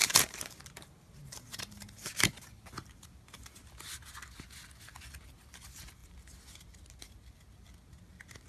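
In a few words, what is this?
foil wrapper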